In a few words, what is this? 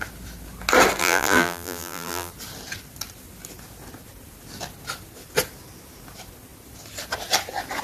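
plastic wrap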